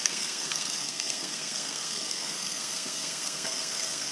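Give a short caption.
Chopped fish mixed with herbs and seasoning sizzling steadily in a hot non-stick pan with a splash of water, with a few light scrapes as it is tipped in from a bowl.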